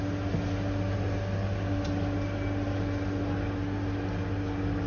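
A steady mechanical hum with a few held low tones, unchanging throughout, with a faint click about half a second in.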